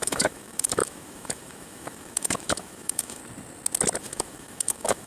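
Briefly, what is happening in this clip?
Scattered light clicks and ticks in small irregular clusters, handling noise from the Crosman 2400 KT air rifle as it is settled on its rest and aimed.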